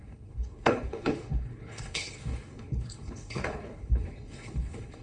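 Plastic food storage container handled on a tabletop and its lid pressed shut: a string of irregular light knocks and taps.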